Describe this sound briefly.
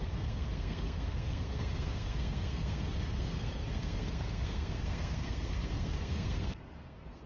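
Road noise from a car driving at night.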